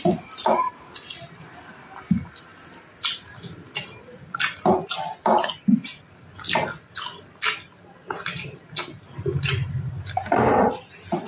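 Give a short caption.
Close-miked eating sounds: a person chewing mouthfuls of rice and curry, with many wet smacks and clicks of the mouth.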